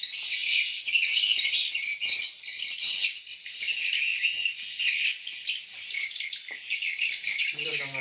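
Dense, continuous high-pitched twittering of swiftlets inside a swiftlet house. A voice comes in near the end.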